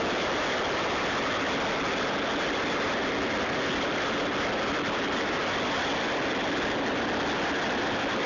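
Hot-air balloon propane burner firing one long continuous burn, a loud steady rush of flame heating the air in the envelope, heard from directly beneath it in the basket. It cuts off suddenly shortly after the end of this stretch.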